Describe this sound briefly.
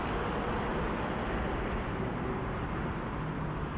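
Steady city background noise of distant traffic: an even, low rumble with no distinct events.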